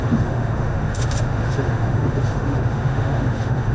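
Steady low rumble of wind buffeting the microphone on a ship's open deck at sea, with faint men's voices under it and a brief jingling click about a second in.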